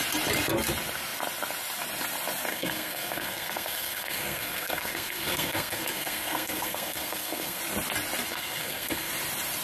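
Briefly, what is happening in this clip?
Spinach vadas deep-frying in hot oil in a steel kadai: a steady sizzle, with scattered clicks and knocks from a wire spider skimmer moving through the oil and tapping the pan.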